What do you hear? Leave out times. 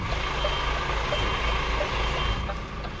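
Truck's reversing alarm sounding evenly spaced high beeps over the steady low running of the truck's engine as it backs up.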